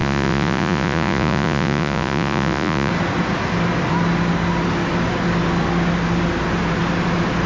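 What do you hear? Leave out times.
Steady mechanical hum with a low drone underneath.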